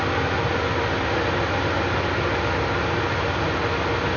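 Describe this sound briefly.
Steady, unchanging hum and hiss of a stopped Amtrak Superliner passenger train idling at the platform.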